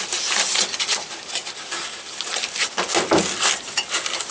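Thin sheet-metal 6-inch start collar being bent and crimped by hand into a vent opening: irregular scraping and clicking of the metal, with a louder cluster about three seconds in.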